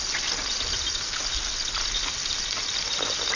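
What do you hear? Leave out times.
Beef sizzling on a hot dome grill pan over a portable gas stove, a steady crackling hiss. Scattered light clicks of utensils and a few soft slurps of soup sound over it.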